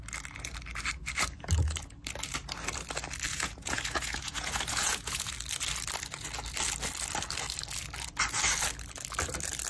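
Clear plastic packaging bags crinkling and rustling as small parts are taken out of a cardboard box, with scattered sharp clicks and scrapes of cardboard being handled.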